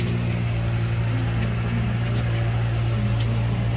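Steady low hum of a motor running at constant speed, unchanging throughout.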